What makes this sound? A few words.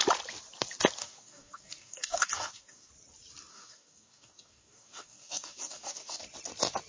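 water splashing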